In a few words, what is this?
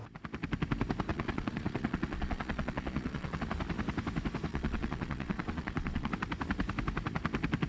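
drone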